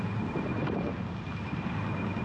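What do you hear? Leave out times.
Street traffic heard from a moving bicycle: a steady wash of road noise.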